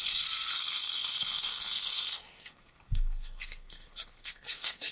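Aerosol brake cleaner spraying into a ball bearing in a steady hiss that stops about two and a half seconds in. A thump as the spray can is put down, then quick clicking and rattling as the bearing is turned by hand, its balls running metal on metal with the old grease washed out.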